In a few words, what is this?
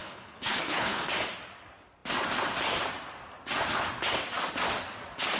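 gunshot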